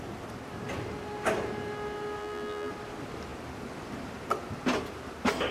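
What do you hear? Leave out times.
Train rolling slowly onto a steel truss bridge: a steady rumble with scattered knocks and clicks from the wheels on the track.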